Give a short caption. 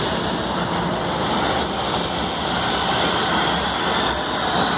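Metro train pulling out of the station: a steady rumble of wheels and running gear.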